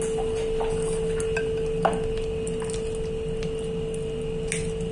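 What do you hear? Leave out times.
A sharp kitchen knife scoring a raw leg of lamb on a ceramic dish.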